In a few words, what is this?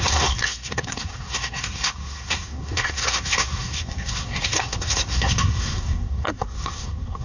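handling noise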